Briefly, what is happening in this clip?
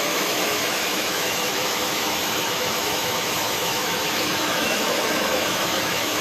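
Handheld hair dryer running steadily as a blow-dry is done over a round brush: an even rush of air with a faint motor hum.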